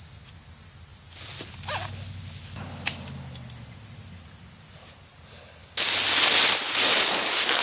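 Steady high-pitched chorus of crickets. About two thirds of the way in, loud rustling and footsteps start as someone walks through tall dry grass, louder than the insects.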